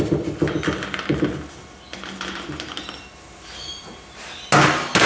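Steel fork spring being drawn up and off a motorcycle fork's damper rod, its coils rattling and clicking quickly against the rod, then fading to light scraping. Near the end come two loud knocks about half a second apart.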